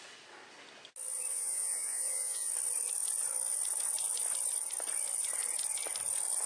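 A dense, high, steady chorus of crickets chirring in summer grass, starting abruptly just over half a second in after a moment of quiet room tone.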